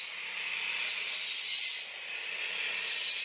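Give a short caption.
Electric arc welding, steel mesh being tacked to a steel bar frame with a stick electrode.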